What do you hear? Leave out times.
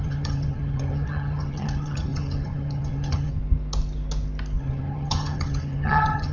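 Typing on a computer keyboard: irregular key clicks over a steady low electrical hum.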